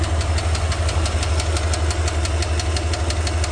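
Carbureted pickup truck engine idling with a fast, steady ticking, about six or seven ticks a second. The owner suspects a loose connecting rod, having earlier likened it to a sticking lifter.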